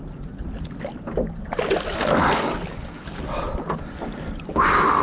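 Water splashing as a hooked flounder is scooped up in a landing net and lifted out of the water: a longer splash about one and a half seconds in and a shorter, sharper rush of water about four and a half seconds in.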